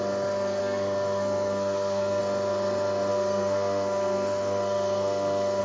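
Small electric oil-press machine running steadily, an even motor hum.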